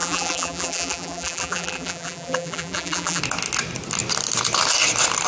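Folded paper pieces being handled and slotted together into a cube, giving light, irregular rustling and crinkling that grows a little louder near the end.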